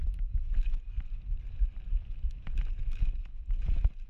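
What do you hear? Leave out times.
Mountain bike ridden fast on a dirt trail: heavy wind rumble on the microphone, with the tyres running over dirt and many sharp clicks and rattles from the bike over bumps.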